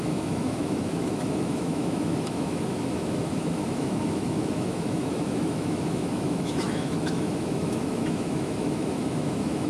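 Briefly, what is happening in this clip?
Steady cabin noise inside a Boeing 737-800 airliner on descent: the even hum of its CFM56-7B turbofan engines and the rush of air past the fuselage.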